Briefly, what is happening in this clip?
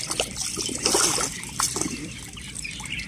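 Shallow muddy water sloshing and trickling, with small splashes and wet clicks, as hands and waders move and grope through pond mud.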